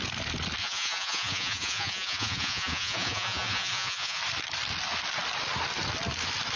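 Dry wheat burning in a field fire, a dense continuous crackling and hissing.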